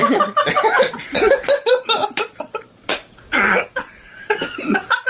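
People laughing and giggling in short, broken bursts, with a cough-like breathy burst partway through.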